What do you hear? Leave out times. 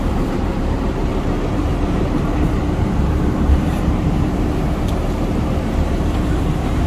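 Steady rushing water and the low hum of a boat's engine, with wind buffeting the microphone.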